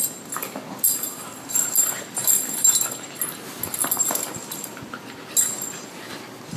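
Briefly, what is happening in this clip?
Two puppies play-fighting.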